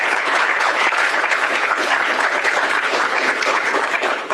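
Audience applauding: many people clapping at once in a dense, steady patter that thins out near the end.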